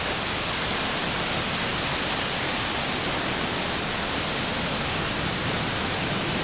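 Steady, even rushing noise outdoors, unbroken and without distinct events.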